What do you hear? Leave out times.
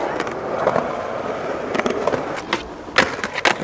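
Skateboard wheels rolling on concrete, broken by sharp wooden clacks of the board popping off the tail and landing, about a dozen times.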